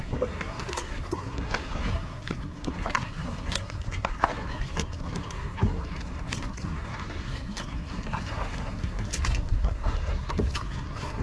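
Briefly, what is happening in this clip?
Water lapping and splashing around a Field & Stream Eagle Talon 12 kayak, with irregular small splashes and knocks and a steady low wind rumble on the microphone.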